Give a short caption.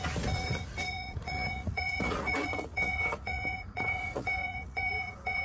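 The Ford E350 cab's warning chime repeats evenly while the driver's door stands open, with a few knocks and rustles from handling in the cab.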